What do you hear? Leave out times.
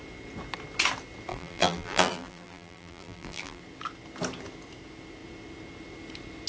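Two eggs being cracked into a stainless steel mixing bowl.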